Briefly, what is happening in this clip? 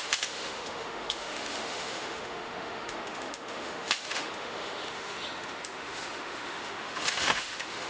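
Dry dead branches cracking and snapping as brushwood is broken and gathered.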